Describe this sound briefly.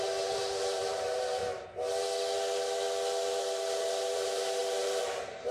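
Locomotive chime whistle, taken to be US Sugar 148's steam whistle, blowing a long, loud series of blasts broken by a few brief gaps.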